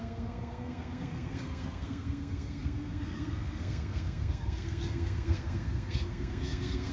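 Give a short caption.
Sydney Trains Waratah electric multiple unit departing.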